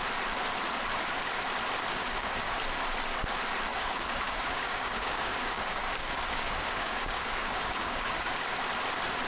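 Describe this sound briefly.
Water pouring in a steady stream, a continuous splashing hiss.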